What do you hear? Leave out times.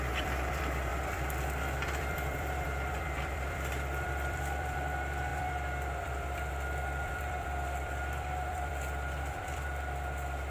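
Valtra 1780 tractor's diesel engine running steadily under load while pulling a disc harrow through the soil: a constant low drone with a steady whine above it, slowly fading as the tractor moves away.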